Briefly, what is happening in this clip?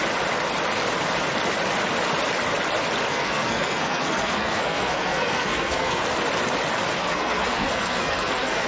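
Shallow creek water running and splashing over rocks, a steady even rush of water.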